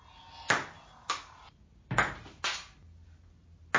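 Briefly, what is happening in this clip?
Table-tennis ball being hit back and forth and bouncing on the table, some shots struck with improvised bats such as a clapperboard and a folding tray.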